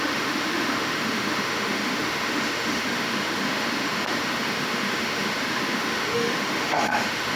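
Steady background hiss of room noise. A faint click comes about three and a half seconds in, and a brief clatter ending in a sharp knock comes about six and a half seconds in.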